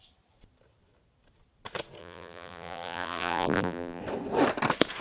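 Skateboard wheels rolling down a steep, rough concrete bank, the rolling noise growing louder as the board picks up speed, then several sharp cracks and knocks near the end.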